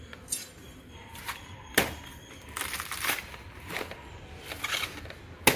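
Fibrous sheaths of a felled banana plant's trunk being peeled and cut away from the inner stem: a few sharp snaps, the loudest about two seconds in, with crackling, tearing rustles between them.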